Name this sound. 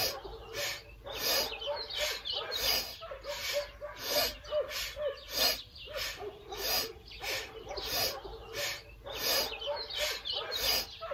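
breathing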